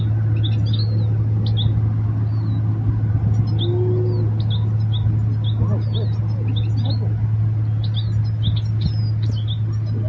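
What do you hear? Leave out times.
Goldfinches giving short, high twittering chirps again and again over a steady low hum.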